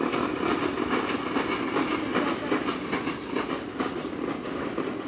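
Small wheels of a child's ride-on vehicle rolling over concrete paving: a continuous rumbling rattle with clacks about twice a second.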